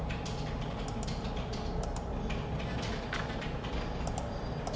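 Scattered light clicks from a computer mouse as options are picked from drop-down menus, over a low steady hum.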